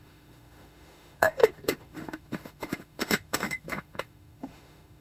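A quick run of light clinks and rattles from small hard objects being handled. It starts about one and a half seconds in and stops a little after the four-second mark.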